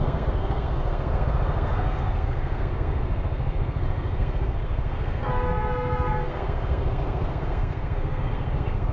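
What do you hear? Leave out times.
Steady rumble of a motorcycle in dense city traffic.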